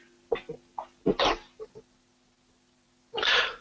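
A man making a few short throat and nose noises, like a stifled sneeze or cough, the strongest about one and a half seconds in, then a breath in just before he speaks again, over a faint steady electrical hum.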